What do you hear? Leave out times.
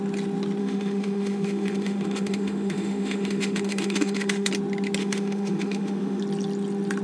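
Wire whisk stirring thin, watery batter in a pan, with faint irregular scraping and clicking, over a steady low electric hum.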